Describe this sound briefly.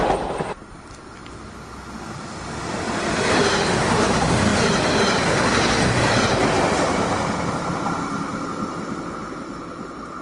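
N-gauge model trains running past on the layout's track, including a measurement train of yellow test coaches.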